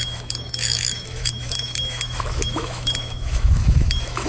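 Spinning reel cranked in short spurts, a metallic whirring tick, over a steady low hum. About four seconds in comes a dull low thump and rush as a bass hits the lure and bends the rod.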